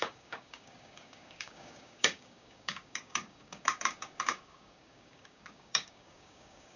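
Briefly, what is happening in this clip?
Lighter clicking repeatedly in irregular runs of sharp clicks while relighting the gas burner of a Mamod SP7 model steam engine.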